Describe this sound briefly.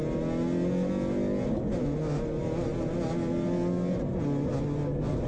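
Rally car engine heard from inside the cockpit, accelerating hard: the revs climb and drop back at each gear change, about three upshifts.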